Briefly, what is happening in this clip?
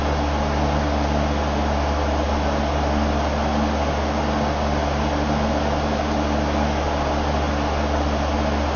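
Steady low mechanical hum of room noise.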